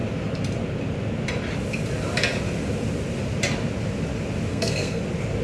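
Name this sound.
kitchenware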